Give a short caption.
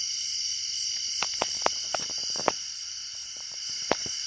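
Steady night chorus of calling animals, mostly frogs, holding several high pitches without a break.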